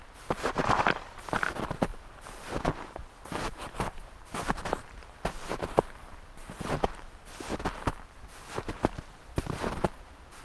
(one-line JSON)
{"title": "river Drava, Loka - snow poem", "date": "2015-01-01 14:10:00", "description": "winter, spoken words, snow, frozen stones, steps", "latitude": "46.48", "longitude": "15.75", "altitude": "233", "timezone": "Europe/Ljubljana"}